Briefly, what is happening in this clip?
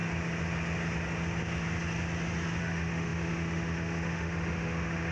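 Car ferry's engines running steadily underway: a constant low hum under an even rushing noise of wind and water.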